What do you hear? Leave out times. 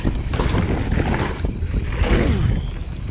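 Wind buffeting a bike-mounted camera's microphone over the rumble and rattle of a mountain bike riding fast down a dirt trail.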